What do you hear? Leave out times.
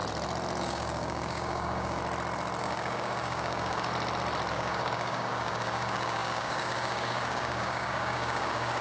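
Supercharged V8 of a blown Mustang drag car running at low revs.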